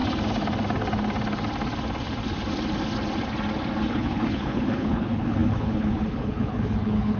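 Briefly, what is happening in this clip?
Super Puma/Cougar twin-turbine military helicopter flying a display, its main rotor and turbines running loud and steady.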